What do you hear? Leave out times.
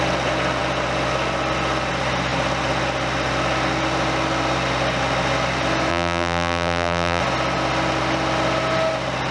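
Bobcat 825 skid steer's engine running steadily.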